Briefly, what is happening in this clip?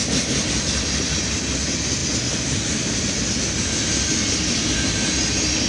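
Norfolk Southern freight train's cars rolling past close by: boxcars, covered hoppers and tank cars. A steady rumble, with the wheels clicking over the rail joints.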